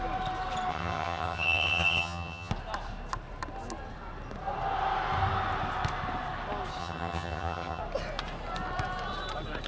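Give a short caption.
A basketball bouncing on an outdoor court during a game, heard as many short sharp knocks, with players' voices calling out across the court.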